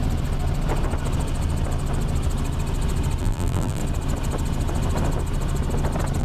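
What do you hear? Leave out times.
Helicopter rotor and engine running steadily in cruising flight, heard on board as a constant loud drone with a strong low hum.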